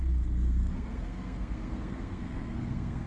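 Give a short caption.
Interior sound of a Solaris Urbino 12 city bus: its engine and drivetrain running, the pitch rising and falling again and again as it pulls away and changes gear, over road rumble.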